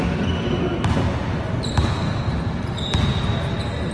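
A basketball bouncing on a hardwood gym floor, about once a second, over the steady noise of a large echoing hall.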